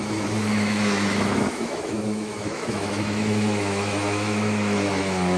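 Kirby upright vacuum cleaner running as it is pushed over sawdust on a carpet. It makes a loud, steady low hum that dips and shifts in pitch every second or two, with a rush of air and grit above it.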